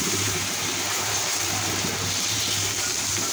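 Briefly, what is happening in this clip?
Green gram dosa (pesarattu) batter sizzling on a hot dosa griddle as it is spread with a ladle.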